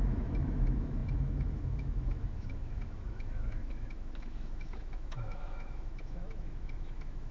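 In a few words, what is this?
car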